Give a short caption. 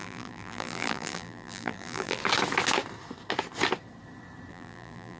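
Plastic snack pouches crinkling and crackling as they are handled and turned over.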